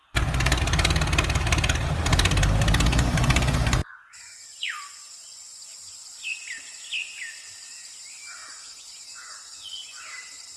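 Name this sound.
motor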